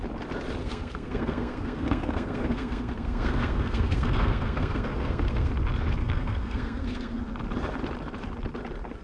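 Mountain bike rolling fast down a dirt trail: wind rushing over the microphone, tyre noise and rattling clicks from the bike over rough ground. Louder in the middle, easing off near the end.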